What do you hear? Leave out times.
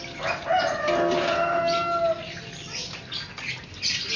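Chickens calling in the background, four drawn-out calls, with short metal clinks of a spider strainer against a wok.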